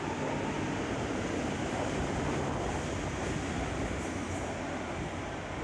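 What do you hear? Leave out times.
Madrid Metro electric train pulling out of an underground station: a steady tone.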